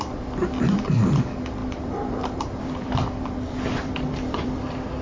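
Computer keyboard keys pressed in scattered clicks while chess moves are stepped through in software, with a couple of louder knocks just after half a second in. A faint steady hum runs underneath.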